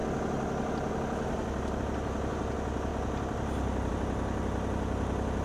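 Bobcat E35 compact excavator's diesel engine running steadily while the boom offset is worked from the joystick; a low hum grows a little stronger about halfway through.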